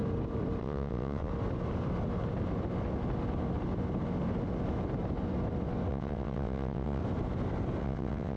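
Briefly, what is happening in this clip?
Honda FourTrax Foreman ATV engine running at a steady pace on a paved road, with heavy wind noise on the microphone over it.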